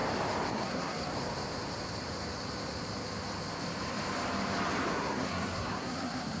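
Street traffic going by: a steady rumble of vehicles that swells briefly about four and a half seconds in.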